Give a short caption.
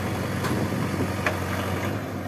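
JCB 3DX backhoe loader's diesel engine running, its pitch stepping up and down several times as it is revved under work, with a few sharp metal knocks from the machine.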